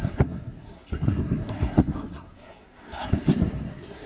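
A trampoline bed thudding as a person bounces on it, with three heavy landings about a second and a half apart.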